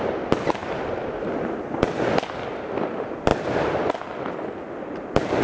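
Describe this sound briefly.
Lesli Brutus 36-shot Pyromold salute battery firing: a brief fuse hiss.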